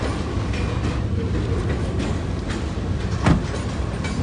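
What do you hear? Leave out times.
Freight train of tank cars and covered hoppers rolling past: a steady rumble of wheels on rail that grows slowly louder.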